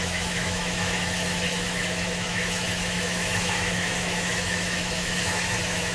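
Bulleid Battle of Britain class steam locomotive No. 34067 'Tangmere' standing with a steady, loud hiss of escaping steam.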